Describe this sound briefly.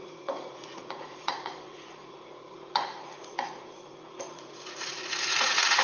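Wooden spatula knocking lightly against a non-stick frying pan a few times as slices of bread are turned and pressed.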